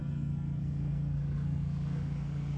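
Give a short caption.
A steady, unchanging low mechanical hum with a deep rumble beneath it.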